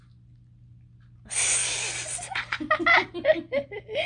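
A person laughing: a breathy burst of air about one and a half seconds in, then a run of short, pulsing laughs.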